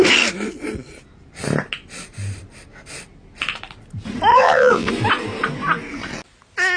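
Shar-Pei puppy breathing in short wheezy snorts, then giving one loud, wavering howl about four and a half seconds in.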